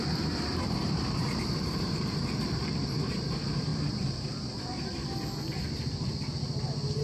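Insects chirring steadily in one high, even band, with no break.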